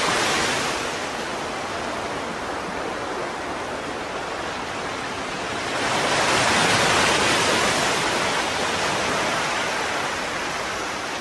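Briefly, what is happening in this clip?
Ocean surf.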